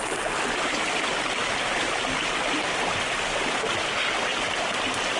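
A rocky stream rushing steadily over stones, an even wash of running water.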